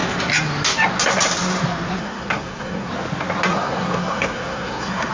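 Sharp metal clinks and knocks from handling a scooter exhaust pipe and hand tools. There is a quick cluster in the first second and a half, then single clicks about once a second.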